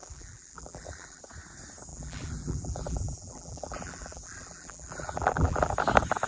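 Crickets chirring steadily, a continuous high-pitched drone, with irregular scuffing and crunching sounds that grow louder in the last couple of seconds.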